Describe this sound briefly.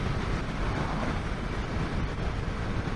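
Heavy wind rush on a helmet microphone at motorway speed, about 136 km/h, with a Yamaha motorcycle's engine and tyre noise underneath, steady throughout.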